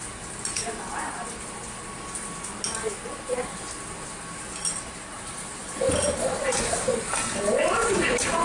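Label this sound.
utensils on bowl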